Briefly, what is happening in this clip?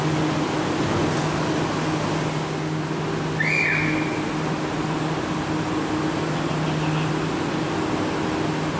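Sydney Trains Oscar (H set) double-deck electric train pulling into an underground platform and standing, with a steady electric hum throughout.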